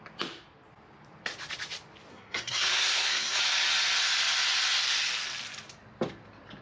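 Hand socket ratchet clicking rapidly as bolts are backed out of a CD4E automatic transmission's shift solenoid pack or valve body, a dense rasp lasting about three seconds, with a few separate clicks and knocks of tools before and after.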